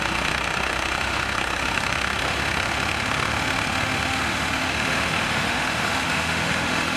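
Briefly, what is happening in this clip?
Massey Ferguson tractor engine running steadily while driving a wheat thresher, the thresher's drum and pulleys adding a dense, steady mechanical clatter and whir.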